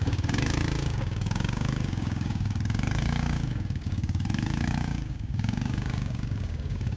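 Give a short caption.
ATV engine running under load on a trail, its pitch rising and falling again and again as the throttle is worked.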